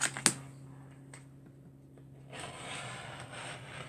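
Handling sounds while working quilt fabric: two sharp clicks near the start and a fainter one a second later, then a rustling scrape lasting just over a second. A low steady hum underneath stops about halfway through.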